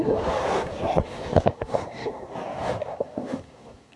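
Handling noise from a phone camera being moved and repositioned: rustling and rubbing right against the microphone, with a few sharp knocks in the middle.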